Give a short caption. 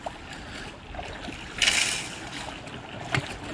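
Hand-operated yabbie pump working in a shallow creek, drawing up water and gravel from the creek bed, with irregular sloshing and splashing as each stroke is pumped and emptied.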